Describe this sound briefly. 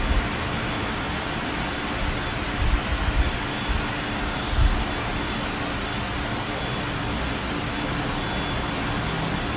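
Steady hiss of an open microphone's background noise, with no speech. A few short low thumps break it.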